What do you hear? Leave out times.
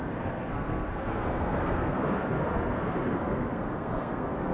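Whitewater rapids rushing close around a kayak: a steady, loud noise of churning river water.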